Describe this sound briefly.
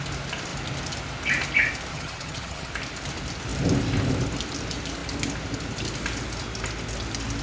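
Steady rain falling, with many small drop ticks.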